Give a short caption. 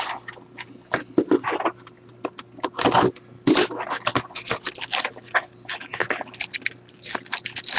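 Plastic-wrapped trading card packs and their cardboard box being handled and unwrapped: irregular crinkling and tearing of the plastic wrap, with sharp clicks and taps throughout.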